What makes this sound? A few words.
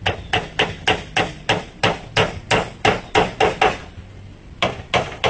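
tool strikes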